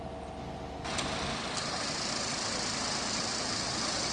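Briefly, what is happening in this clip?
Fire engine running steadily at idle.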